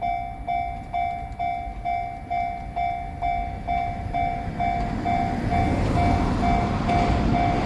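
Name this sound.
train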